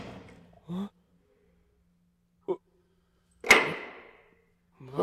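Two sudden sharp hits about three and a half seconds apart, each fading out over about a second, the second one louder, with brief voice sounds between and after them.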